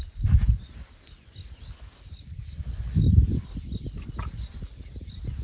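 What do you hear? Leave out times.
Steady high insect chirring in the background, with uneven gusts of low buffeting noise that swell several times, and a few sharp knocks.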